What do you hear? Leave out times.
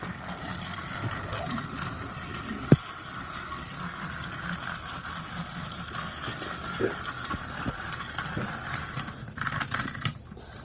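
Battery-powered Trackmaster Salty toy engine running on plastic track.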